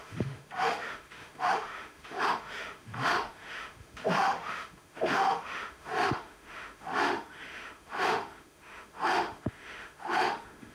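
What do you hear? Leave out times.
A man breathing hard through a fast set of push-ups, with a forceful breath on each rep in a quick, even rhythm.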